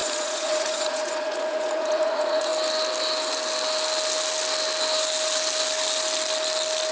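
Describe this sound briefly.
Shark upright vacuum cleaner running and sucking up crunchy debris from a rug: a steady motor whine on one pitch under an airflow hiss that swells and eases, with crunching as the debris is drawn in.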